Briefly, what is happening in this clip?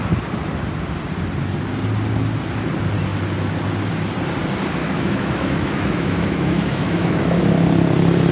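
Jet noise from an Airbus A320-216's CFM56 turbofans as the departing airliner passes high overhead.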